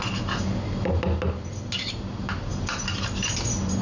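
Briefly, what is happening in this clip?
A metal kitchen utensil clinking and scraping against a dish or container, in a run of light, irregular knocks, over a steady low hum.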